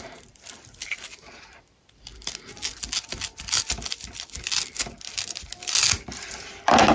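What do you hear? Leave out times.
Divo Knives Stout folding knife's sheepsfoot blade sawing through thick twisted nylon rope.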